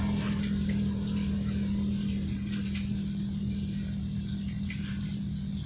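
A steady low hum that slowly fades, with faint scattered ticks over it.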